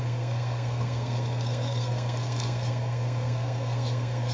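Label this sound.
straight razor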